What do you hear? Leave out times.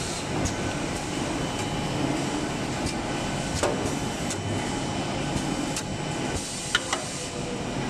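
Square air fryer paper liner forming machine running through its cycle.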